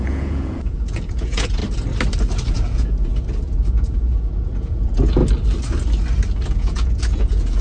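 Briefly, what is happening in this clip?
Jeep engine running as it drives slowly over a snowy off-road trail, a steady low rumble throughout.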